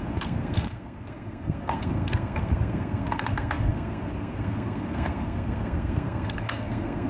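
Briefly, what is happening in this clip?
Scattered sharp plastic clicks and taps as a toy helicopter's plastic remote control is handled and its battery compartment opened, over a steady low background hum.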